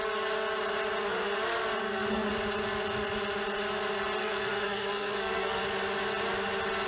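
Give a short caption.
ZMR mini quadcopter's brushless motors and propellers whining as heard from its onboard camera, the pitch drifting with throttle during acro flight.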